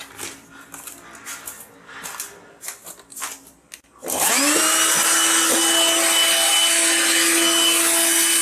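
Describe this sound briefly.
A few scattered light clicks and knocks.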